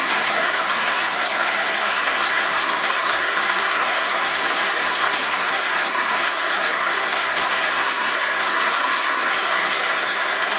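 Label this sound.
milling machine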